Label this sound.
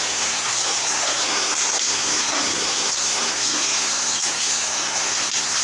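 rain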